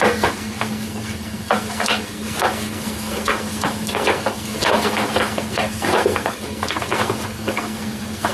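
Brown paper shopping bag crinkling and rustling in irregular crackles as a cat lying in it is pushed and pulled across a rug. A steady low hum runs underneath.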